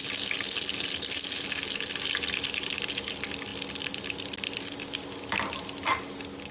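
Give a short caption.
Hot oil sizzling and crackling as pieces of food shallow-fry in a nonstick wok, with a spatula stirring and lifting them out.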